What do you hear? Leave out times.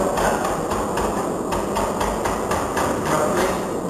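Serrated knife chopping a leek into rounds on a plastic chopping board.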